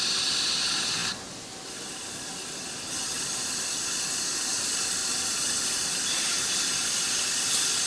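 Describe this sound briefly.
Muratec Murata MW400 CNC lathe taking a facing cut across a large spinning disc: a loud, high-pitched, steady cutting noise with several held tones.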